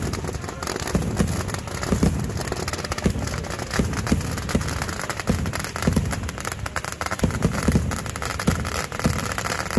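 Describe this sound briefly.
Large wooden bonfire burning hard, a steady rushing of flames with dense crackling and popping, mixed with fireworks going off.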